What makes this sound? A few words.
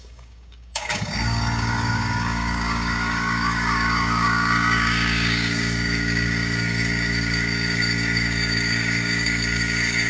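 vacuum pump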